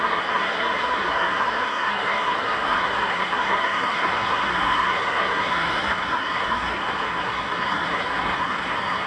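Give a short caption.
Steady rush of air streaming over a Zugvogel 3a glider's canopy in flight, heard from inside the cockpit, with a steady high tone running through it.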